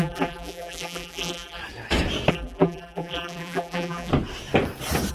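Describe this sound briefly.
A string of irregular knocks and bumps, with rumbling handling noise, from a handheld phone jostled by excited boxer dogs jumping against it.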